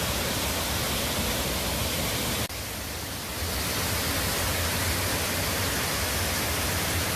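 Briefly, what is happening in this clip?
Waterfall plunging into its pool and running over rocks.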